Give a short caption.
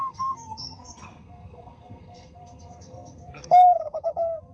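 Zebra dove (Bangkok-type perkutut) cooing.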